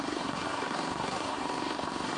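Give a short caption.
A 7¼-inch gauge miniature train running along its track, with a steady loud rattle from its wheels and carriages.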